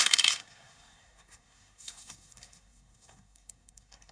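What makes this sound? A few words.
keys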